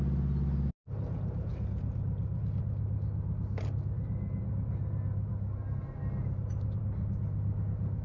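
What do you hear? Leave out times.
A boat's engine running, giving a steady low rumble.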